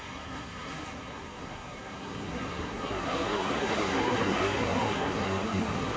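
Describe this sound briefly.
Freight train wagons carrying waste containers rolling past at track side.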